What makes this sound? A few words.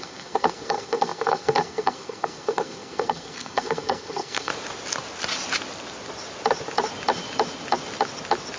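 paintbrush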